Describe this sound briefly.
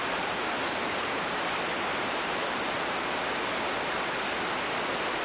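Loud, steady rush of water with no change or breaks, from the flooding at the kitchen door.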